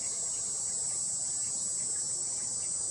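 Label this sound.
insects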